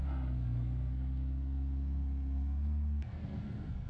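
Jeep Wrangler's engine running steadily at low revs as it crawls up a slickrock ledge, rising a little in pitch near the end. It cuts off abruptly and gives way to a rougher, uneven engine rumble from another off-road vehicle climbing.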